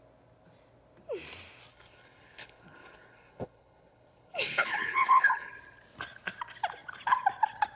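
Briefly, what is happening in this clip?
A boy laughing hard.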